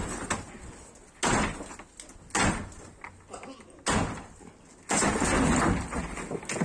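Corrugated roofing sheets on a makeshift pole-and-sheet shelter banging and rattling as they are pulled down: several separate crashes about a second apart, then a longer clatter near the end.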